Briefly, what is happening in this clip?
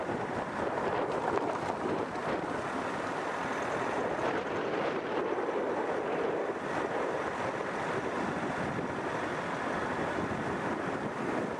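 Steady rushing wind noise on the microphone, mixed with road noise from a moving vehicle.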